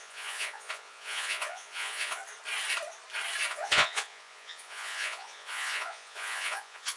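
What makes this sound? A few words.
utility knife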